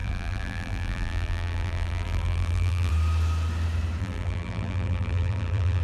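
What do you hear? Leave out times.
Freightliner M2 garbage truck with an Amrep automated side-loader body, its natural-gas engine running and revving up and down while the hydraulic arm works, with a whine rising and falling.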